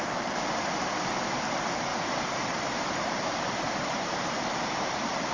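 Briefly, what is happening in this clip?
Floodwater spilling over a low stake-and-bamboo check weir in a stream and rushing white over the rocks below it: a steady, unbroken rush of water.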